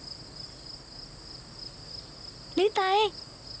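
Crickets chirping in a steady, continuous high-pitched trill. A woman's voice calls out twice near the end.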